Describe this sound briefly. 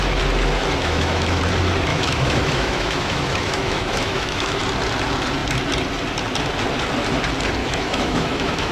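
HO-scale model train coaches rolling along the track, a steady rattling of small wheels with many quick, irregular clicks and a low hum underneath.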